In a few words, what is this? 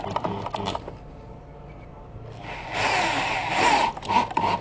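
cordless drill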